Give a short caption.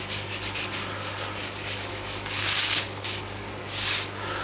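Ink painting brush being worked on paper and on its dish: a series of short, soft rubbing and brushing noises.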